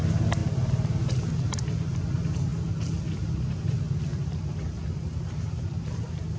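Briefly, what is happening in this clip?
A steady low rumble that eases off gradually, with a few faint sharp clicks over it.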